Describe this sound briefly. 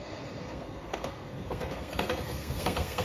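JR Shikoku 8000 series electric limited express train passing at speed.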